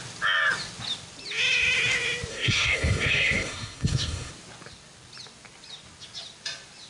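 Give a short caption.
A run of short, harsh animal cries.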